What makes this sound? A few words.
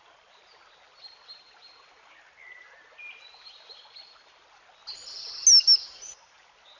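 kingfisher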